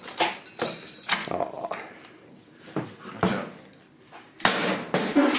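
An irregular series of sharp bangs as a laptop's optical disc drive is smashed against a concrete floor, metal and plastic breaking apart.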